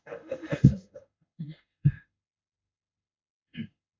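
A man speaking Thai in a small room for about a second, then a long pause broken by a few short isolated vocal sounds, one near the end.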